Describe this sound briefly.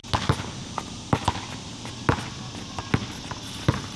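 Basketball being dribbled.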